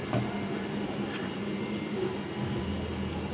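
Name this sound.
spoon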